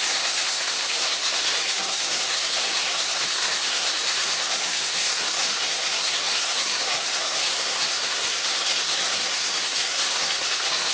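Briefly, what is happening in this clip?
Homemade motorised soil riddle running: a single-phase electric motor drives reduction pulleys and a crank arm that shakes the sieve tray, giving a steady, fast rattle as stony soil is graded through the mesh.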